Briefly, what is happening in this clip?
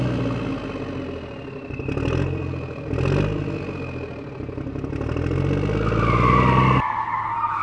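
Toy-vehicle engine sound, its pitch rising and falling, with a sliding whine as it ends.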